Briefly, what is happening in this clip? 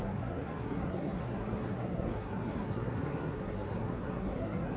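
Steady low engine drone from ships on the harbour water, with a few faint tones above it and no breaks or changes.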